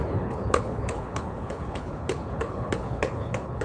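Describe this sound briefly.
Five juggling clubs caught one after another in a five-club cascade: a quick, even run of sharp slaps as each club's handle smacks into the juggler's palms.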